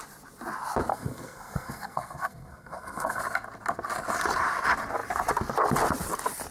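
Pages of a hardcover picture book being turned by hand: paper rustling and sliding, with scattered light clicks and taps as the cover and pages are handled. It stops near the end.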